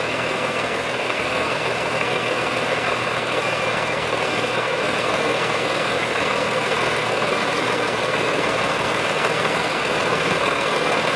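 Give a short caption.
Ford 9600 tractor's six-cylinder diesel engine running steadily at low speed while pulling a loaded trailer, growing slightly louder as the tractor draws near.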